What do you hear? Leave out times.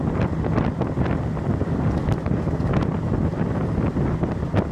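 Wind buffeting the microphone at the open window of a moving bus, over a steady low rumble of the bus's engine and road noise, with frequent short sharp clicks and knocks.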